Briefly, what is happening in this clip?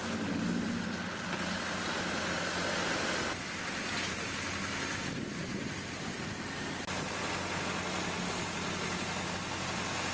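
An asphalt paver's engine running steadily, a low even hum, at a road paving job.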